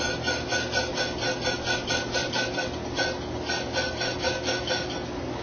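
A green lighter pressed onto the nozzle of a small can, gas hissing out in rapid sputtering pulses of about five or six a second. The pulses come in two runs with a short break near the middle.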